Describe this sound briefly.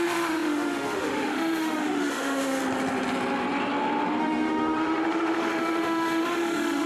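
Several Legend race cars' 1,200 cc Yamaha motorcycle engines running hard around the oval. Their pitch rises and falls in long sweeps as they accelerate on the straights and lift for the turns.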